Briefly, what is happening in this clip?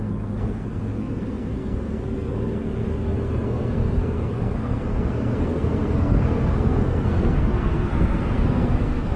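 Motorcycle engine running as the bike speeds up on an uphill road, its note rising slowly, over steady wind and road noise.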